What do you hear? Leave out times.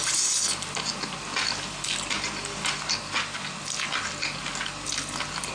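A person eating noodles: faint slurping and chewing with small wet mouth clicks.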